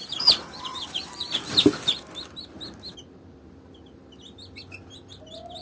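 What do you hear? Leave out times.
Young chicks peeping in quick, short, high chirps.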